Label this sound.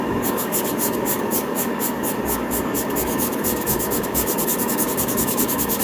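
pastel drawing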